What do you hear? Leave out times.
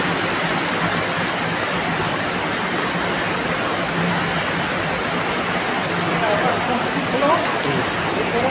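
Water rushing down an open concrete inlet channel and pouring into the beds of a rapid sand filter, a steady splashing rush as the filter is fed with water for filtration.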